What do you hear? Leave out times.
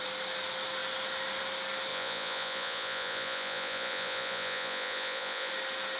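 A 100 mm, 540 W angle grinder starts up and runs at a steady whine while sanding wood, with a loud abrasive hiss.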